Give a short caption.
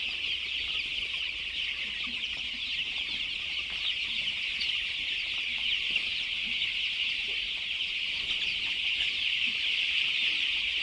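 A shed full of Giriraja and Karunkozhi (Kadaknath) chicks peeping together in a dense, continuous high-pitched chorus.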